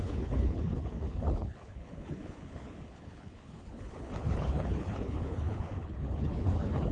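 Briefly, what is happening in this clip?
Wind buffeting the microphone of a camera carried by a moving skier, mixed with the hiss of skis sliding over snow.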